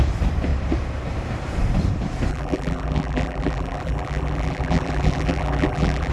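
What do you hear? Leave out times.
JR Shikoku 2000 series diesel multiple unit passing close by: a steady low rumble of its diesel engines with wheels clicking over rail joints and points.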